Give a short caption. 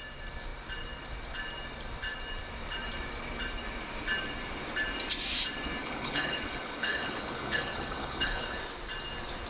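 Subway work train rumbling along the track with rapid clicking from the wheels.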